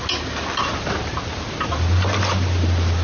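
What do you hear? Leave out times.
Scattered light clicks and taps of hydraulic hose fittings being handled and connected at a tractor's control valve.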